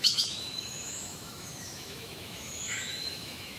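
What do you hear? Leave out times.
Small birds calling.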